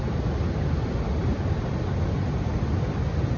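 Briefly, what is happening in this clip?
Shallow river rushing steadily over a low cascade and around boulders, a loud, even wash of water noise.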